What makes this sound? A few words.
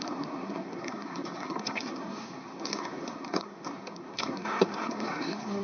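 chewing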